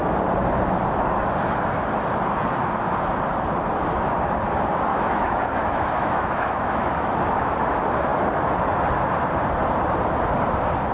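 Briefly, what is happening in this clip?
Steady roar of dense motorway traffic.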